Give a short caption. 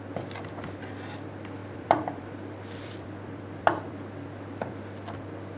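Knife carving a roast chicken on a cutting board: irregular sharp taps and knocks of the blade against the board as it cuts through the crisp skin and meat, a few of them louder. A steady low hum runs underneath.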